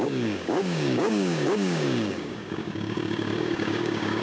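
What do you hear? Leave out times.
Motorcycle engine revving, its pitch rising and falling quickly several times.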